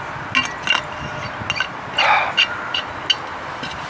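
Insulated metal water bottle clinking and clicking as it is handled: a string of short, sharp, ringing clinks with a brief rattling cluster about two seconds in.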